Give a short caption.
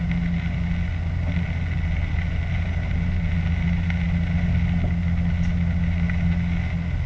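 Diesel multiple unit heard from the driver's cab at running speed: a steady low engine and running drone that keeps an even level throughout.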